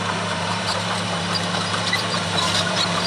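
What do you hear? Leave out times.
Shantui crawler bulldozer's diesel engine running steadily as it pushes soil.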